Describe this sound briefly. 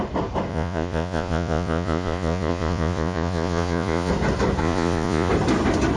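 GWR steam locomotive approaching and passing under steam.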